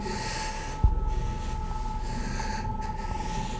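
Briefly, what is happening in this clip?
A person breathing heavily and repeatedly, over a steady high drone and a low rumble.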